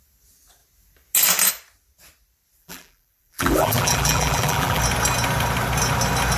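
Atlas metal lathe switched on about three and a half seconds in, its motor and drive then running steadily with a low hum. A brief knock comes about a second in, before the lathe starts.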